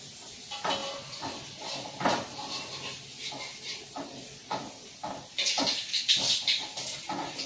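Spatula stirring and scraping in a wok of sliced shallots frying in oil: a run of short knocks and scrapes, starting with a sharp knock and turning hissier about five and a half seconds in.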